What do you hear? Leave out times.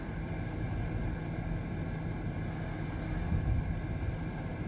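Vehicle engine idling steadily, a constant low hum.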